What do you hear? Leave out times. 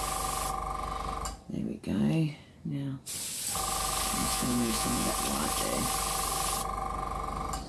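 Airbrush compressor running with a steady hum and a hiss of air through the airbrush, set to 30 psi.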